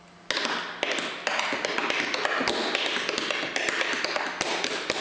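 Tap shoes dancing on a portable wooden tap floor built with a small air space underneath for resonance. A fast, dense stream of crisp taps starts about half a second in and keeps going.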